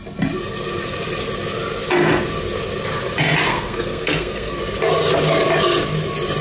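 Aluminium pressure cooker being opened: a steady hiss from the hot pot of black-eyed pea curry, with a few sharp metal clanks of the lid. In the last couple of seconds a spoon scrapes and stirs through the beans in the pot.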